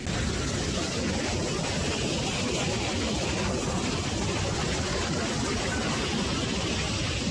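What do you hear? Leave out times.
Ocean waves breaking on a sandy beach, heard as a steady rushing noise with wind buffeting the microphone.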